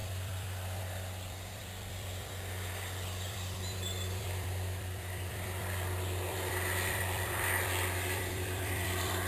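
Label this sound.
engine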